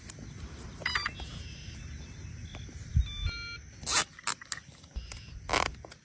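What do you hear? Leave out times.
Small clicks, taps and brief plastic squeaks of a doll being handled and strapped onto a toy RC dirt bike.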